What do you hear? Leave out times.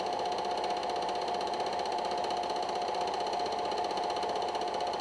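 A steady, unchanging mechanical whirring hum with a strong mid-pitched tone over an even noise.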